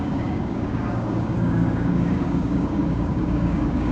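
Freedom carpet-cleaning machine running steadily, an even motor drone with a low steady tone.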